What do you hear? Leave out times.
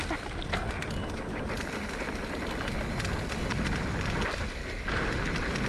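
Wind buffeting the microphone over the rumble of a Giant Trance X 29 mountain bike's tyres on a dirt trail at speed. Frequent clicks and rattles come from the bike over rough ground.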